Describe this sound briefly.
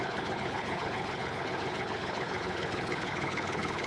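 A short run of beeps.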